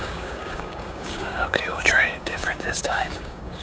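A man's voice, hushed to a whisper, for about two seconds in the middle, with a few soft footsteps in dry grass and leaves.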